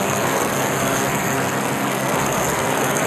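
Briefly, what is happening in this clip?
Sea-Doo Spark's 900 HO ACE three-cylinder four-stroke engine running steadily at speed under a watercraft racing across flat water, over a steady rushing noise.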